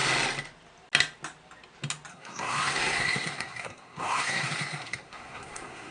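Sewing machine top-stitching fabric in three short runs, stopping and starting again, with a few clicks in the pauses.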